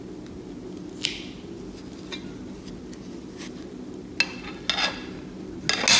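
Scattered sharp clicks and taps of a clear hard-plastic card case being handled, with a short rustle of foil card packaging about five seconds in; the loudest click comes near the end.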